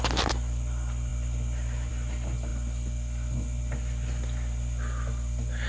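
Low, steady hum of a running mini fridge, with a few quick clicks in the first half second as the thermostat dial inside is handled.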